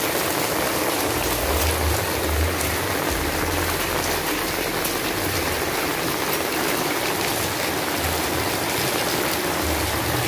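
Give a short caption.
Steady rain falling on wet ground and puddles, a dense, even hiss of drops, with an intermittent low rumble underneath.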